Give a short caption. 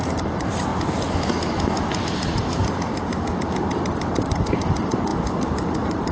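Spinning reel clicking rapidly and evenly for most of the stretch, under the pull of a large hooked catfish on the bent rod.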